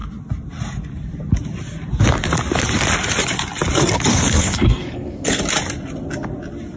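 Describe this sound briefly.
Plastic tortilla-wrap bag crinkling and rustling in short bursts as the tortillas are handled, with scattered light clicks and taps.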